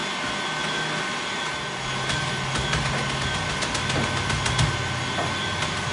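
Stand mixer motor running steadily, its wire whisk beating chilled heavy cream into whipped cream. From about two seconds in, sharp crackles sound over it: graham crackers being crushed by hand in a plastic bag.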